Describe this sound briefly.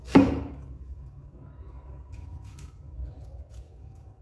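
Cleaver-style kitchen knife chopping an onion on a wooden chopping board.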